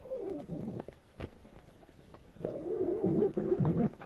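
Two short, low, wavering vocal sounds, the second longer and louder, over steady rain on the tent.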